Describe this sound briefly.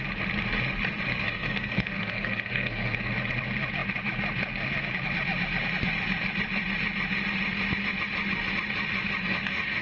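Race car running steadily at speed, heard from beside its front wheel and suspension.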